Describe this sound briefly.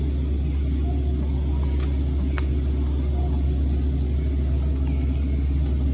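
A steady low rumble that does not change.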